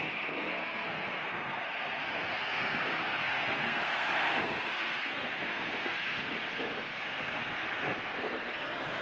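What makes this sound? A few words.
jet engine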